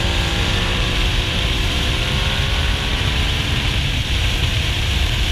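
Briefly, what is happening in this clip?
Motorcycle engine heard from onboard while riding at speed, its revs rising and falling several times with throttle and gear changes, over a constant rush of wind.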